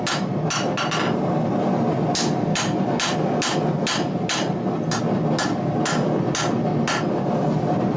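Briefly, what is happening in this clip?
Hand hammer striking a red-hot steel knife blade on an anvil, forging it.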